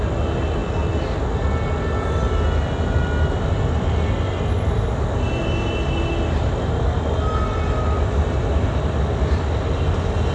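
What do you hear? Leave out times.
Steady low rumbling background noise, with a few faint short high tones scattered through it.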